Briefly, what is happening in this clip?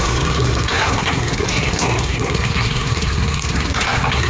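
A small motor running steadily, driving the belt of a miniature dispensing machine.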